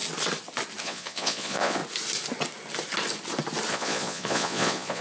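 Paper and cardboard packaging rustling and crinkling as a gift box is opened and its paper-wrapped contents handled, with many small scratchy rustles and one sharper click a little under two seconds in.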